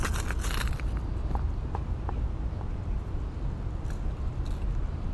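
A small smallmouth bass thrashing and splashing at the water's surface as it is lifted on the line, a dense flurry lasting about a second and a half. After that come a few scattered light ticks over a steady low rumble.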